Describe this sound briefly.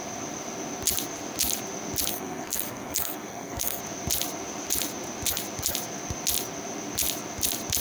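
Sharp single clicks, one for each key pressed while typing on a phone's on-screen keyboard.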